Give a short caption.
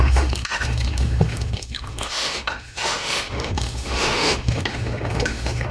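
Close-miked slurping and chewing of saucy instant noodles, with chopsticks and a metal spoon clinking against the bowl and tray.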